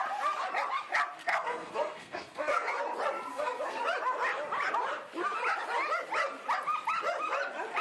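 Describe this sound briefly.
Several dogs playing together and vocalizing almost continuously, with barks and whining and high-pitched cries that overlap one another.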